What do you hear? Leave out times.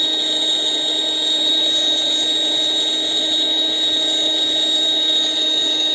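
Parkside PKA 20-LI A1 cordless air pump running in suction mode, drawing air out of an inflatable mattress through its hose: a steady motor hum with a high, constant whine.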